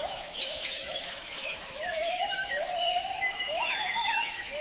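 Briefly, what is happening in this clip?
Mixed birdsong from several birds.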